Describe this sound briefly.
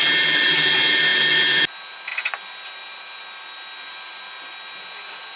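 Spray booth running while a finish is sprayed with a spray gun: a loud steady hiss of air with a whining, many-toned machine drone.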